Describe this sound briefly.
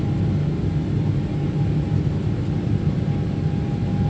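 Jet airliner at takeoff and climb-out, heard from inside the cabin.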